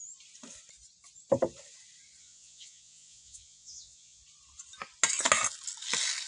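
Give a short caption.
A stainless steel spatula clinks and scrapes against a stainless steel bowl while mashing roasted eggplant and tomatoes by hand.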